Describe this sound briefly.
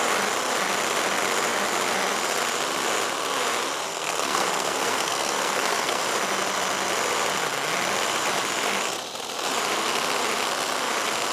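Mollar MLR-CID20500-U cordless impact drill, set to speed 2, boring a 20 mm masonry bit into a masonry block, running continuously under heavy load with its motor pitch wavering.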